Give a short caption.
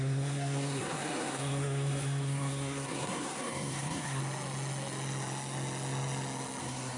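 John Deere pulling tractor's diesel engine running at full throttle under heavy load, dragging a weight-transfer sled, holding a steady high pitch throughout.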